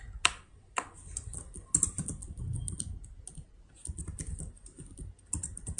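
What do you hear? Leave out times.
Typing on a computer keyboard: irregular runs of key clicks with short pauses, and a few sharper, louder keystrokes.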